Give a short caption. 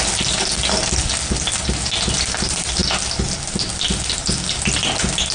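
Makhana (puffed lotus seeds) hitting hot oil in a kadhai.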